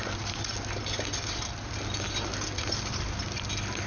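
Bicycle rolling along a concrete path: a steady low hum with scattered light ticks and clicks, a couple of them sharper.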